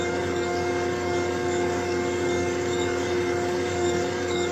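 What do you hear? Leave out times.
McCormick XTX tractor running steadily under load as it pulls a disc harrow, heard from the cab, a constant drone with a steady whine in it. Faint high squeaks recur irregularly throughout.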